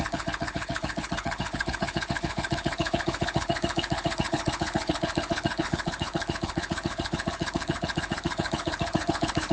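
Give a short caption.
Petter 5 hp crude oil stationary engine running steadily, with an even, regular beat from its firing strokes.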